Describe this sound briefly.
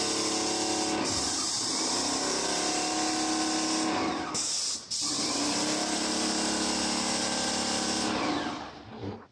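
Graco X5 airless paint sprayer spraying ceiling paint.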